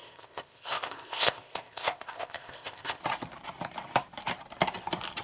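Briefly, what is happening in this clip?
Small cardboard blind box being opened by hand, with light scattered scrapes and clicks.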